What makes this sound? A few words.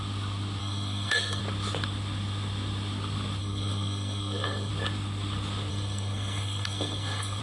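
room tone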